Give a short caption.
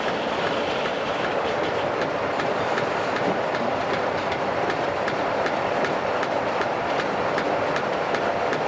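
Steam-powered sawmill running: a loud, steady mechanical noise with fast, regular clicking.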